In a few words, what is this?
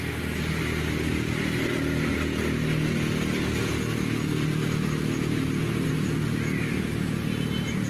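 vehicle engine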